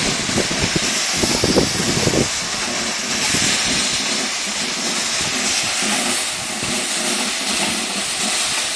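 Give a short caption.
GWR Castle class 4-6-0 steam locomotive 5029 Nunney Castle moving slowly, with a steady hiss of steam and a few sharp clanks.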